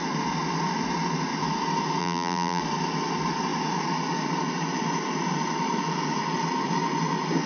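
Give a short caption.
Wet/dry shop vacuum running steadily with its hose fitted to an open copper water line, drawing the water out before the joint is soldered.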